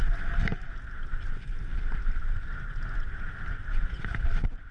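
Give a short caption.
Mountain bike ridden over a rough trail: a continuous rumble of tyres and wind buffeting the microphone.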